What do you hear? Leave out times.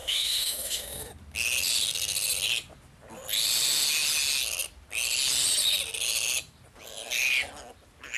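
Male piglet squealing loudly and repeatedly while restrained on its back and castrated, in distress.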